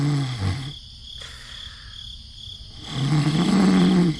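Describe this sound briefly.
Cattle mooing: about five separate lowing calls, two short ones early.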